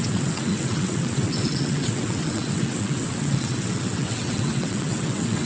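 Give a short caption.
Heavy rain falling steadily on a tent.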